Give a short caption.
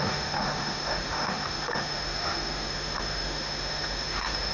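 A few scattered light clicks and taps of a skimmer against the pan and plate as deep-fried quail eggs are scooped out of the oil.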